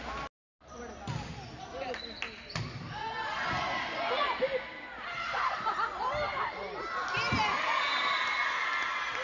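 Indoor volleyball rally in a gym: several sharp hits of the ball, sneakers squeaking on the court floor, and players and spectators calling out and cheering, the voices swelling as the point ends. The sound cuts out briefly about half a second in.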